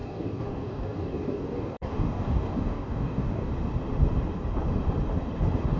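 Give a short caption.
Passenger train of old ICF coaches running at speed, heard from its open doorway: a steady running noise of wheels on the track.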